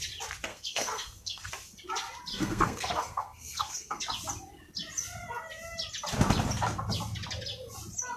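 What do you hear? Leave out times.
A chicken clucking now and then amid rustling and handling clicks.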